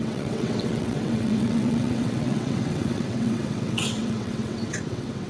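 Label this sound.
background noise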